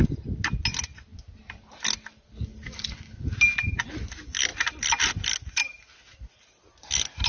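Hand ratchet wrench clicking in several short bursts, with pauses between, as a socket turns bolts on a water pump housing, with light metallic ringing from the tool.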